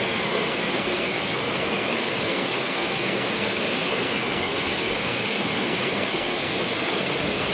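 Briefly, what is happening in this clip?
Waterfall about 20 metres high, its falling water making a steady, unbroken rush with a strong hiss.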